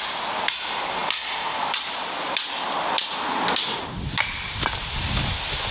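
Hatchet chopping kindling on a wooden chopping block: about nine sharp chops, one every half second or so, then softer rustling as the split wood is handled.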